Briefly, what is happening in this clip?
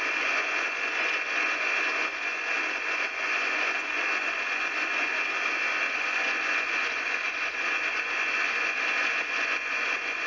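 Light aircraft in flight: the engine and propeller run steadily under a constant rush of wind.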